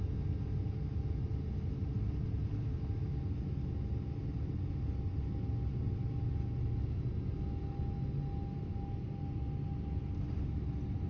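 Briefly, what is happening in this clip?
Boeing 777-300ER's GE90 turbofan engines at takeoff power, heard from inside the cabin beside the wing: a loud steady rumble with a steady tone over it, through the takeoff and into the climb.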